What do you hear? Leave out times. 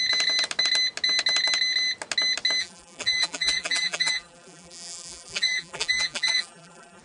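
Power Air Fryer Oven Plus control panel beeping as its buttons are pressed to set the cook.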